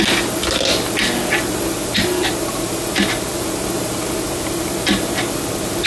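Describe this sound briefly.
NuTone 8-note long-tube door chime base, without its tubes, playing its eight-note front-door sequence.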